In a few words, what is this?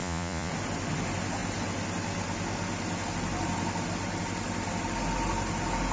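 backhoe loader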